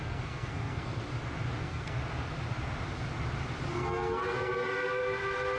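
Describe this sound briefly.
Steam locomotive whistle, from a geared logging locomotive approaching on the line, blowing long blasts over a low rumble.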